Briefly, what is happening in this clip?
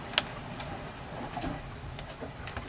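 Sailboat cabin underway, creaking and clicking with scattered sharp knocks over a steady hiss of wind and water.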